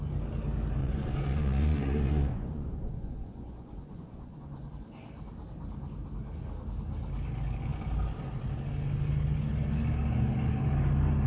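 Coloured pencil scratching on paper as a drawing is shaded in, over a low rumble that swells twice, in the first few seconds and again from about seven seconds on.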